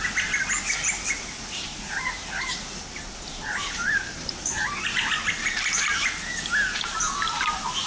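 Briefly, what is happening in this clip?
Several small birds chirping and calling, short scattered chirps overlapping one another, with a few dull low thumps in between.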